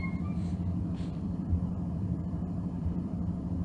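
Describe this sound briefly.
Steady low hum throughout, with a few faint, short cat calls from another cat a little way off.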